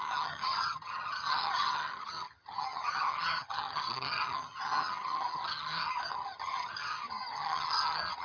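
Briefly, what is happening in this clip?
A large flock of demoiselle cranes calling, many overlapping honking calls without a pause.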